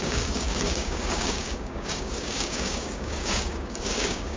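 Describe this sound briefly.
Cloth rustling and swishing as a dupatta and clothing are handled, shaken out and draped, in a rapid string of short swishes.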